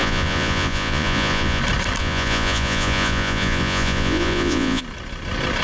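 Idling vehicle engine, a steady low rumble, with a spotted hyena's short rising whine about four seconds in. The rumble drops off suddenly about five seconds in.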